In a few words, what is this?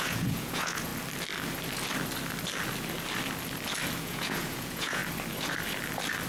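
footsteps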